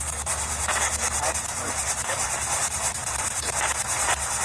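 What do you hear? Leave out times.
Steady high hiss over a low hum, with no clear voice in it.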